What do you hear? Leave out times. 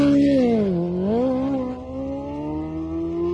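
BMW sportbike engine at high revs, accelerating away into the distance.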